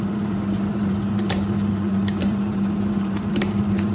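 A steady low hum from the kitchen, with a few light ticks of chopsticks against a stainless-steel pot as instant noodles are stirred and lifted.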